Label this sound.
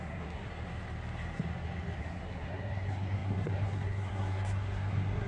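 vehicle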